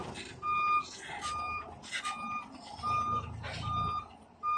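Dump truck's reversing alarm beeping at a steady single pitch, a little more than once a second, as the truck backs up. The low run of its diesel engine sits underneath.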